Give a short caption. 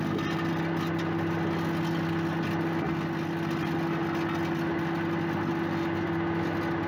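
Microwave oven running with a steady, loud hum while steel wool on its turntable sparks and burns inside, with continual fine crackling.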